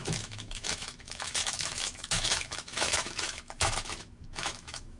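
Foil wrapper of a Topps Tier One baseball card pack crinkling and tearing as it is opened by hand: a run of sharp crackles, loudest in the middle and thinning out near the end.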